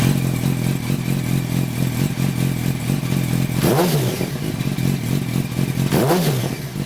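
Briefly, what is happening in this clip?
A 2007 Yamaha YZF-R1's inline-four engine idles and is blipped repeatedly, with a few longer held revs, first through its standard twin underseat exhausts.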